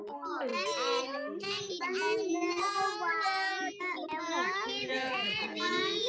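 Several children reading a sentence aloud in chorus, their voices overlapping and out of step, heard through a video call.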